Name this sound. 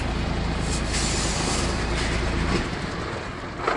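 truck engine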